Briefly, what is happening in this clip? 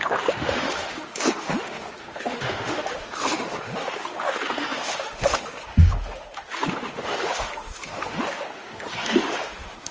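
Kayak paddle strokes: the blades dip and splash in the water in an irregular rhythm, with dripping between strokes.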